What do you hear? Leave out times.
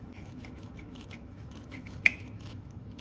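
Knife cutting through crisp toasted bread on a ceramic plate: irregular clusters of crunches and sharp clicks as the blade saws through the crust and touches the plate, with a few single loud ticks later on. A steady low hum runs underneath.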